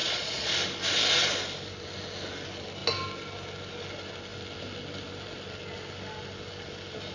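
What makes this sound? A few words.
running water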